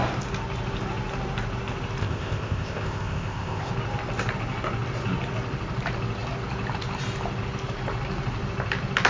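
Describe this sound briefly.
A pit bull gnawing and chewing on a cow's foot, with irregular sharp clicks and crunches of teeth working on the hide and bone. A steady low hum runs underneath.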